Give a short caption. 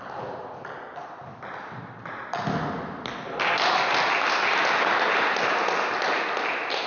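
Table tennis ball clicking back and forth off paddles and table during rallies, with voices in the background.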